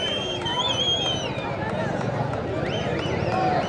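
Spectators' crowd noise: a steady hubbub of many voices with scattered higher-pitched shouts and calls.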